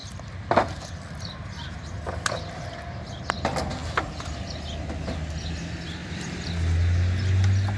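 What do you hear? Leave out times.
An engine running steadily.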